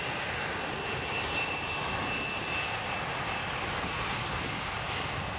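Airbus A320-family airliner on its take-off roll, its twin turbofan engines at take-off power: a loud, steady jet rush with a thin high whine over it.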